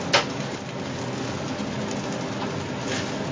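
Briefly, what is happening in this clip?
Egg fried rice frying in a hot wok with a steady sizzle, stirred and scraped with a metal spatula that clicks sharply against the wok a few times.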